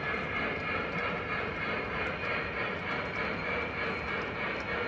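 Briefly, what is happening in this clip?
O-gauge model freight train of double-stack container well cars rolling steadily along the track: a continuous rumble of wheels on rail with faint scattered clicks.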